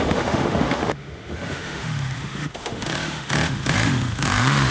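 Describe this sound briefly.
Sport quad ATV engine revving hard and running at high revs through a run of short riding clips, with sudden cuts between them.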